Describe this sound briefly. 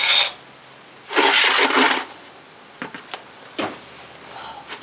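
Socket wrench clicking and clinking against metal as it is fitted to and worked on a car's oil drain bolt, in short irregular bursts.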